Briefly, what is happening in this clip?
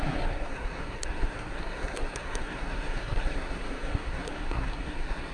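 Mk5 Volkswagen Golf GTI's turbocharged 2.0-litre four-cylinder at full throttle on a race track, heard from a bumper-mounted camera under heavy wind buffeting on the microphone.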